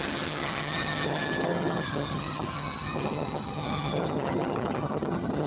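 Passenger coaches of a train rolling past along the platform: a dense rumble and rush of steel wheels on rail that drops in loudness about one and a half seconds in. After the drop come clicks of wheels over rail joints and faint, thin high squeals.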